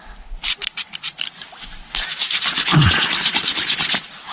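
A few short hisses from a pump-action spray bottle, then hands rubbing briskly back and forth together for about two seconds, spreading the spray over the skin.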